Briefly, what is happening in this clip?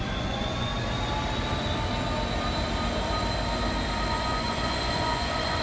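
Class 66 diesel locomotive passing slowly at close range, its two-stroke V12 engine running with a steady hum over a low rumble.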